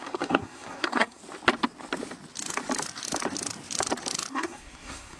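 A calf nosing in a plastic feed bucket, with irregular knocks and rustling, then about six quick hissing squirts from a spray bottle about halfway through, fly spray being put on the calf to keep the flies off.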